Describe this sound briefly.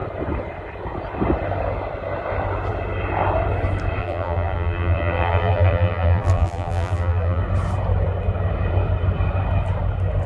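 Helicopter in flight.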